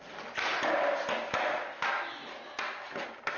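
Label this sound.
skateboard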